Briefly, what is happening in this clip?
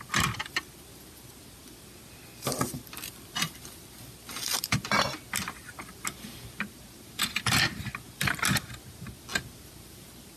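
LEGO plastic bricks and plates being handled: scattered clicks, taps and short scrapes as a hand moves pieces on the model ship and lifts a hinged deck panel.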